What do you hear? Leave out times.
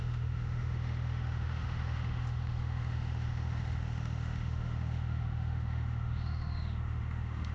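Steady low drone of a vehicle engine running, with a few short high calls above it.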